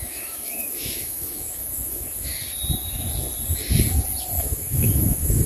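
Rural outdoor ambience: wind buffeting the microphone in uneven gusts that grow stronger from about two and a half seconds in, with faint bird calls.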